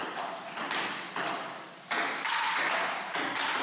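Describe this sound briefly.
Table tennis rally: the celluloid ball clicking off bats and the table in quick, irregular succession.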